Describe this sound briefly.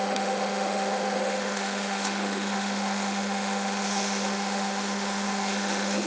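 Conveyor drive of a QMAX NF-1 needle detector running with a steady motor hum.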